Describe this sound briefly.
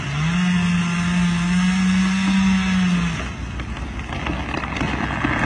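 Chainsaw running at high revs in the felling cut of a tall pine.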